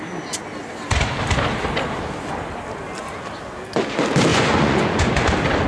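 Aerial firework shells bursting: a sudden loud bang a little over half a second in, followed by a run of sharp cracks, then a second, louder volley about three and a half seconds in with dense crackling bangs.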